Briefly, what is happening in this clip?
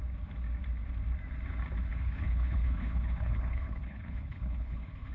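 Steady wind rushing over the microphone of a camera mounted on a hang glider's wing in flight: a heavy, low, buffeting rumble that surges and eases.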